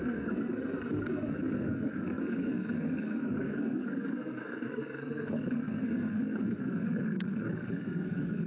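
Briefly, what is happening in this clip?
Muffled underwater rumble picked up by a camera underwater on a scuba dive.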